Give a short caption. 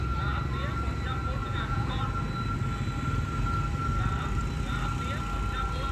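Railway level-crossing warning alarm sounding steadily, with the engines of motorbikes passing close by.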